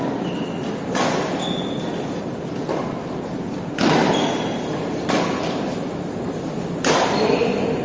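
Badminton rally: rackets striking the shuttlecock about seven times at irregular intervals of roughly one to two seconds, each hit sharp and echoing around a large hall, the loudest about four seconds in, over a steady background hiss.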